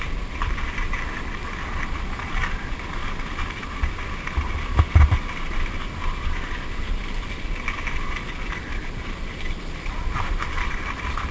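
Bicycle rolling over a rough village lane: a low rumble with wind on the camera microphone and small rattles, and one stronger thump a little after five seconds.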